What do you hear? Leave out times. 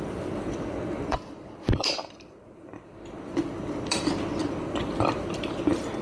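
Metal spoon clinking and scraping on a ceramic plate.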